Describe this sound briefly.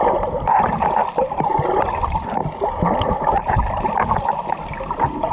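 Underwater sound picked up by a snorkeler's camera: water gurgling and swirling around the housing.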